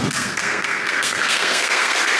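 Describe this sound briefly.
Audience applause.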